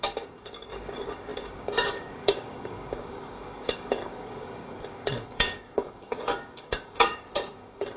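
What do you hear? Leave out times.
Steel ladle clinking and scraping against a stainless steel pot while stirring cashews and raisins frying in fat.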